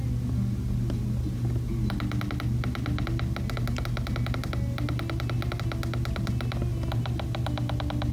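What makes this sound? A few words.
weather radio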